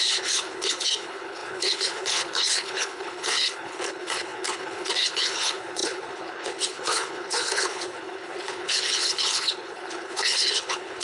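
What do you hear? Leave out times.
Metal spoon stirring thick mashed cauliflower in a stainless steel saucepan, scraping and clinking against the pan's sides and bottom in quick, irregular strokes. A steady low hum runs underneath.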